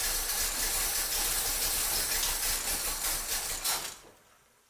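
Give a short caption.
Freshly installed Blueprint crate V8 in a Corvette running loudly and roughly with an open hiss over a low rumble, its carburetor flooding it with fuel.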